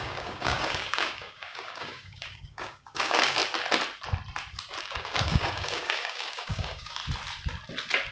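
Plastic snack wrappers crinkling and rustling in irregular bursts as a clear plastic bag and a small snack packet are handled and torn open, with a few dull thuds on the table and a louder thump near the end.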